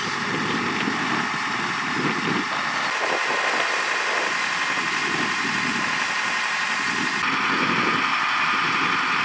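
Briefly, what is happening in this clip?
Liebherr A 314 wheeled excavator's diesel engine running steadily at idle.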